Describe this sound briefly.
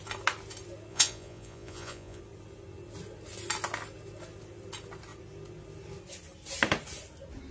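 Crockery clinking and knocking on a wooden table as plates and a small saucer are handled and set down: a few sharp clinks spread through.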